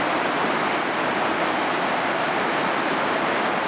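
Stream in spate after a night thunderstorm, its muddy floodwater rushing and churning, loud and steady.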